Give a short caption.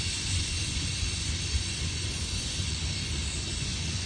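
Freight cars of a coal train rolling past: a steady rumble of steel wheels on the rails, with a hiss above it.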